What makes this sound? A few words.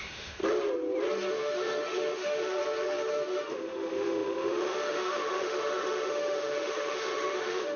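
steam whistle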